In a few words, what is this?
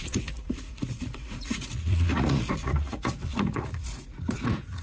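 hand handling plastic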